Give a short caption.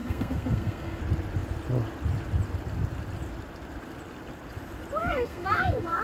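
A shallow forest stream flowing under a footbridge.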